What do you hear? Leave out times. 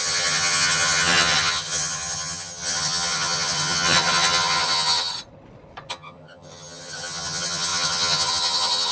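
A cloth pressed hard against a large wooden workpiece spinning on a lathe, giving a steady rubbing hiss.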